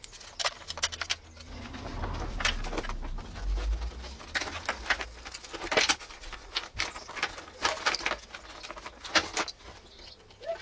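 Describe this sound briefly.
Hands working on the plastic parts of a motorcycle license plate holder: irregular clicks, clinks and rustles of plastic, small metal parts and paper.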